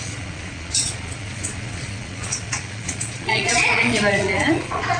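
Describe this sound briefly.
Wire-mesh frying strainer clinking and scraping against an aluminium kadai of hot oil, in a run of small metal knocks.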